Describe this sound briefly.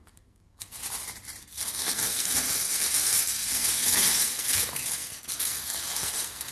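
Aluminium foil being crumpled and squeezed by hand around a styrofoam cone.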